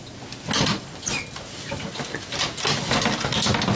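A few sharp knocks and clicks of a door being handled and footsteps as a person goes out through it, the loudest about a second in and a cluster near the end.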